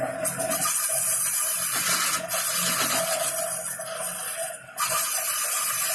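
Wood lathe spinning a large wooden bottle blank while a hand-held turning chisel cuts it: a steady hiss of the cut over a constant motor hum. The cut eases off briefly just before five seconds in, then starts again.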